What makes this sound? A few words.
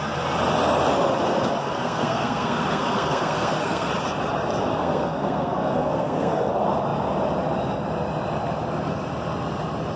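road traffic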